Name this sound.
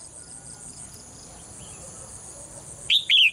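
bulbul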